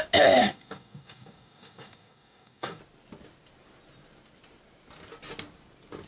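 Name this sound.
cough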